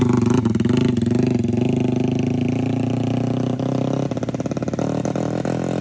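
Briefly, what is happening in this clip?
Small motorcycle engine running hard as the bike pulls away and rides off.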